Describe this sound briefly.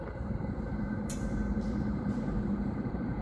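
Metro train approaching through a tunnel.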